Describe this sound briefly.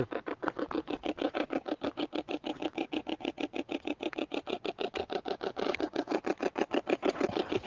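Spirit box sweeping through radio stations.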